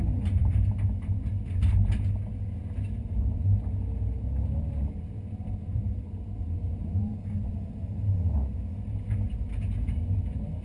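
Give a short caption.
Daewoo Solar 130-V excavator's diesel engine and hydraulics heard from inside the cab, a low rumble rising and falling with the load as the arm and bucket work.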